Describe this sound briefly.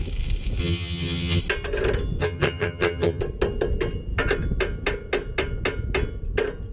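Arc welding on a steel plate seam: a steady, dense crackle of the arc.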